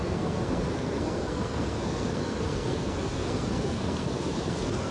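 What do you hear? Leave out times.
Creek water rushing steadily over rocks, with a few faint clicks.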